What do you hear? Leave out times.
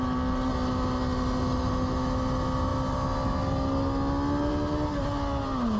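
Sport motorcycle engine run hard at high revs, heard from an onboard camera with wind rush. The engine pitch holds high.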